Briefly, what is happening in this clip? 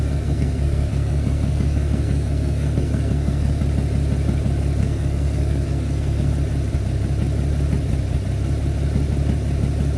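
An engine running steadily at idle, even and unchanging, with no revving.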